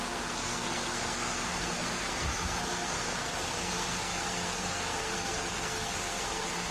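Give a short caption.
Steady room noise: an even hiss with a faint low hum underneath.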